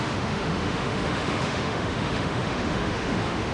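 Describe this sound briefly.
Beas River rapids: fast mountain water rushing over boulders, a steady, unbroken rush of white water.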